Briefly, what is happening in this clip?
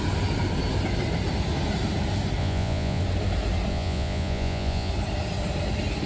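Freight train passing close by: a steady loud run of tank cars and autorack cars over the rails, with wheel clatter.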